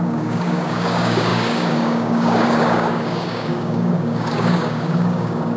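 Waves washing and surging, with a large swell about two to three seconds in and a smaller one near five seconds, over a steady low hum.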